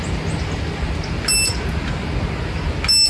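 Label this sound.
infrared thermometer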